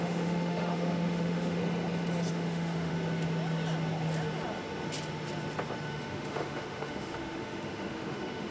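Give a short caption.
Cabin noise of a Boeing 737-800 taxiing, its CFM56 engines at idle under a steady hum, with light rattles and clicks.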